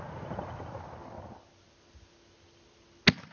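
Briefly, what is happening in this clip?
Consumer artillery shell fireworks.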